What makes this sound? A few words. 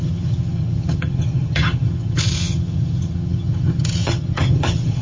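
RC wheel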